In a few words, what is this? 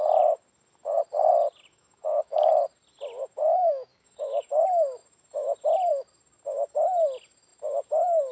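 dove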